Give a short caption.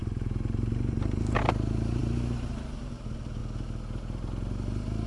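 BMW R1200GS boxer-twin engine running steadily at low revs as the bike rolls slowly along.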